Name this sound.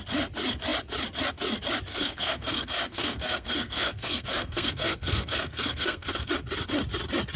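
bucksaw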